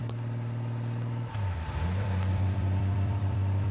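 2002 Honda Gold Wing's flat-six engine and exhaust running at a steady road speed, heard from beneath the bike, with road and wind noise. About one and a half seconds in, the engine note dips sharply and picks back up a little lower in pitch, then runs louder.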